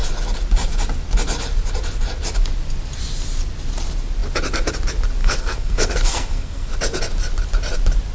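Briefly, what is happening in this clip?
Mechanical pencil writing on lined notebook paper: short runs of quick scratching strokes.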